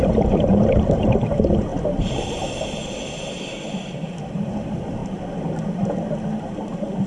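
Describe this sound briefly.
Scuba diver breathing through a demand regulator underwater.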